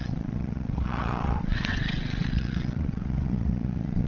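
Wind buffeting the camera microphone, a steady choppy low rumble, with a few short hissing swishes about one and two seconds in.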